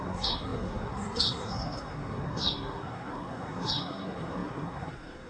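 House sparrow chirping: four short, sharp chirps about a second apart, over a steady background rumble that cuts off near the end.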